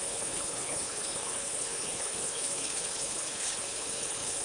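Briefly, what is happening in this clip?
2B mortar spraying machine running steadily, an even motor hum with a hiss, as wet mortar is sprayed from a hose-fed gun onto a brick wall.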